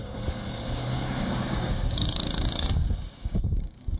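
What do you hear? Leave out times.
Racing go-kart engines running round the circuit, their note rising and falling as the karts brake and accelerate through the corners.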